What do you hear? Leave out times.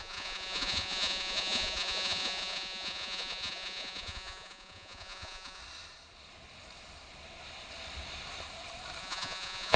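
Skis running over freshly groomed snow: a rushing hiss that swells and fades with each turn, over low wind buffeting on the microphone. A few sharp clicks cut through.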